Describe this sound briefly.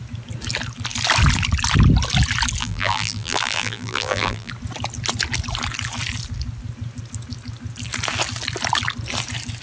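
Hand digging and squelching through wet mud and muddy water.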